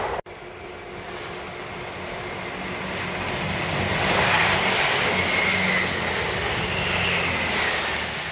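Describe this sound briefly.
A First Great Western High Speed Train (InterCity 125) passing through, its diesel power car and coaches with wheels clicking over the rail joints.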